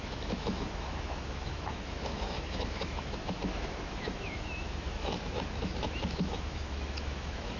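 Scattered light taps and scrapes of a hand trowel working the edge of freshly poured wet concrete, faint and irregular. A brief bird chirp comes about halfway through.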